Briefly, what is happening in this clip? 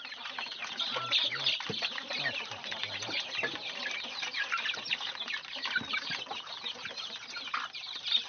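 Flock of native chickens clucking at a feeding trough, many short, high calls overlapping one another.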